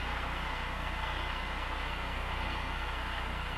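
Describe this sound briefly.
Cessna 172's piston engine and the rush of air heard from inside the cabin, a steady drone with the engine throttled back for landing.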